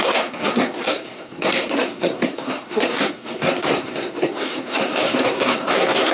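Toy packaging being opened by hand: an irregular string of rustles, crinkles and scrapes of card and plastic.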